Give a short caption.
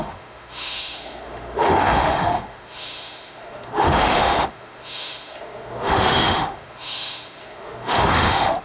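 A man breathing hard through a set of push-ups.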